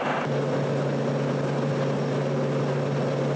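Rostselmash Acros 595 Plus combine harvester running close by: its engine sets in with a loud, steady, low drone about half a second in and holds level.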